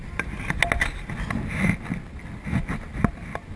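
Contact noise from a body-worn camera moving over a rope cargo net: a quick cluster of three sharp knocks about half a second in, then scattered light taps and rustling.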